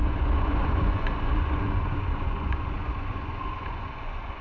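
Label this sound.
motorcycle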